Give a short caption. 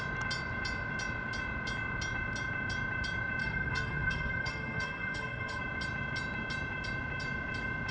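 Railroad crossing signal bells ringing continuously with quick, even strikes.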